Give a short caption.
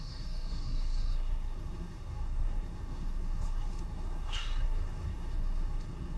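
Camping-car engine running at idle, a steady low rumble heard from inside the cab.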